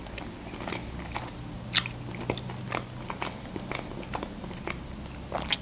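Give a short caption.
Close-miked chewing of Georgian khinkali dumplings: soft, wet mouth clicks at uneven intervals.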